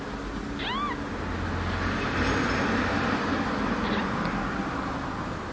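A three-day-old kitten gives one short, high mew about half a second in, over a steady background hiss.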